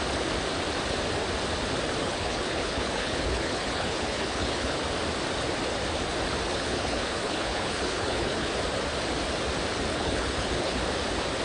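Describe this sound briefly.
Small, shallow river rushing steadily over stones, heard close by.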